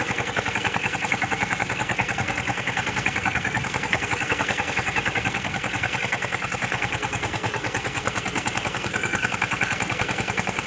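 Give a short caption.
Mini tractor's diesel engine running steadily as it drives, heard close up from the driver's seat, with a fast, even beat.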